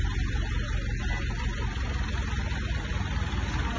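Diesel engine running steadily: a low rumble with a constant hiss over it.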